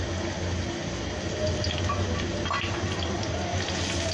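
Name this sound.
frying onions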